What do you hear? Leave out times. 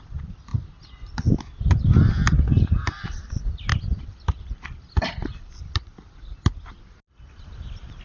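Football juggling: a leather ball tapped repeatedly off foot, thigh and head, each touch a short sharp knock. Animal calls come in a few times.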